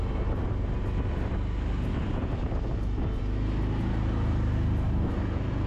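Tuk-tuk driving fast with open sides: steady wind rush on the microphone over the vehicle's running and road noise.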